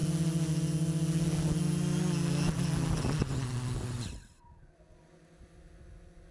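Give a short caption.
Quadcopter drone's electric motors and propellers running with a steady multi-tone hum, heard close up from the drone itself.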